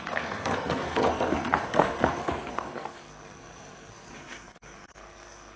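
Legislators applauding in the assembly hall right after an oath of office, fading out about two and a half seconds in. A faint steady electrical hum follows.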